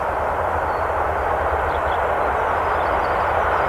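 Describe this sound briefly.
Electric locomotive hauling a freight train of car-carrier wagons approaching along the line: a steady rolling noise of wheels on rails that grows slowly louder as the train draws near.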